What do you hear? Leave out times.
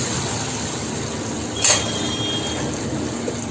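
Marinated chicken sizzling gently in a non-stick kadai as a metal spoon stirs it, with a few sharp clinks of the spoon against the pan.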